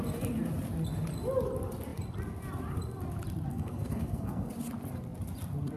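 Hoofbeats of a horse walking on the dirt footing of an indoor arena, with faint voices in the background.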